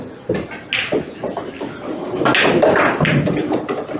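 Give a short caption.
Pool balls clicking on a pool table: a cue stroke sends the balls knocking against each other and the cushions.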